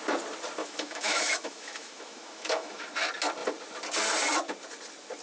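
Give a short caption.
A polycarbonate windscreen being handled and fitted against the metal canopy frame of a microlight: scattered small clicks and taps, with a few brief scraping rustles.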